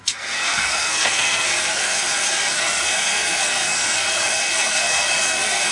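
Craft embossing heat gun switched on with a click, its fan then running with a steady whoosh and a faint high whine as it warms up before melting embossing powder.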